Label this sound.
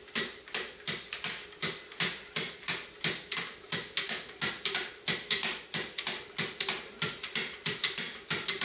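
knife sharpener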